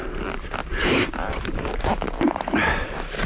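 Footsteps through heather on a wet, boggy path, with a few rustling swishes of the plants brushing against boots and clothing; the loudest swish comes about half a second in.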